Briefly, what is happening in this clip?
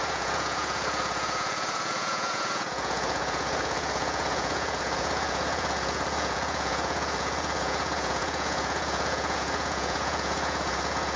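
Engine of a 1968 Stothert & Pitt W28 Mk 1 vibrating roller running steadily through its belt drive during a functional test.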